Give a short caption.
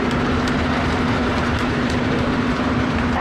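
Lionel prewar Blue Comet toy train, pulled by a 226E electric locomotive, running by on tinplate T-rail track. It makes a steady rumble of wheels and motor under a constant hum.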